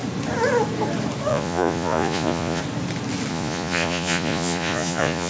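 Young puppies squeaking and whimpering as they play-fight, a string of short, high yips and whines in the first half. A few soft scuffs follow near the end.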